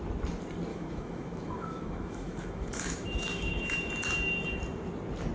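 Crab shell being cracked and crunched while eating, with a cluster of sharp cracks about two and a half to four and a half seconds in.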